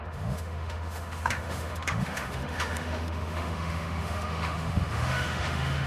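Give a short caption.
Lifted Geo Tracker's engine running and revving as it crawls over dirt mounds, with scattered knocks and clunks from the truck.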